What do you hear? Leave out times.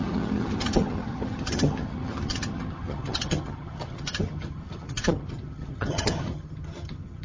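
Metal tools and parts clicking and clanking irregularly while the rear wheel hub nut of a GMC Sierra 3500 dually is worked down onto new wheel bearings.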